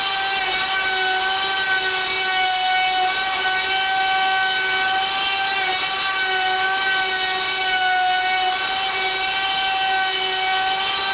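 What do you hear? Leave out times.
Router spindle on a CNC Shark running at a steady high whine while its bit mills a rectangular pocket in wood.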